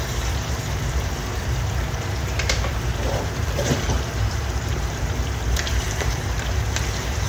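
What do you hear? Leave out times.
Chicken menudo sizzling in tomato sauce in a nonstick frying pan while a wooden spatula stirs it, scraping and knocking against the pan now and then.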